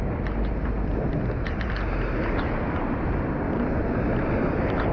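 Heavy rain falling on a moving car, over steady tyre and road noise on the wet street, with scattered sharp taps of drops.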